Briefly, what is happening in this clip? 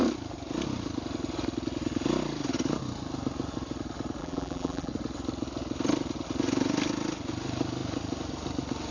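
Husqvarna TXC250 four-stroke dirt bike engine running on a downhill trail ride, its note rising and falling with the throttle, with rattles and knocks from the bike over a rough dirt track.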